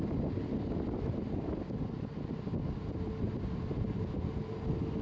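Qantas Airbus A380's jet engines running as it moves along the runway: a steady low din with a thin whine held at one pitch that stops near the end, and wind buffeting the microphone.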